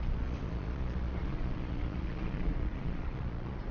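Street noise at a city intersection: a steady low rumble of traffic, with wind blowing on the microphone.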